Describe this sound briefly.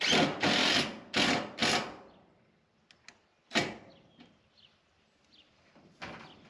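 Cordless drill driving self-sealing screws through a ribbed steel siding panel into the wood framing.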